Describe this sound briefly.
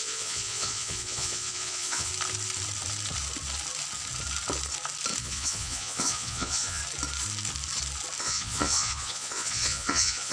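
Fried rice sizzling in a wide metal wok as cooked rice is tipped in and stirred and turned with a metal spatula, the spatula scraping the pan again and again over a steady frying hiss.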